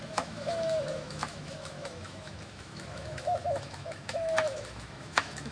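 A dove cooing repeatedly, with short stepped calls, over sharp scattered knocks of a knife chopping on a plastic cutting board.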